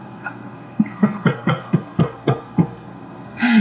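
A man laughing in short, sharp bursts, about eight of them at roughly four a second, starting about a second in and dying away near three seconds.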